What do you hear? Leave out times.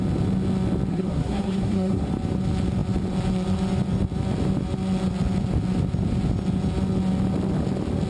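Multirotor drone's electric motors and propellers running steadily in flight, heard close up from its own camera: a loud, even buzzing hum with a strong low tone and several higher tones above it.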